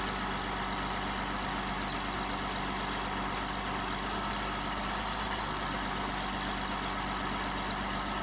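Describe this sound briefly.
Caterpillar D8T bulldozer's diesel engine running steadily while the dozer holds its blade against the concrete ramp slab.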